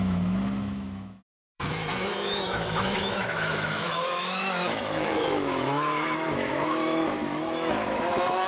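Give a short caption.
Ford Fiesta rally car engine revving up and down through corners, its pitch rising and falling. The sound comes in three pieces separated by two abrupt silent cuts.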